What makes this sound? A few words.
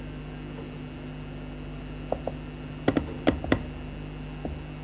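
hum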